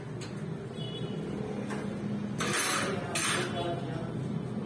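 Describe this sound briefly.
A screwdriver clicks and scrapes against the metal of a motorcycle's magneto stator (magnet coil) as it is fastened in place.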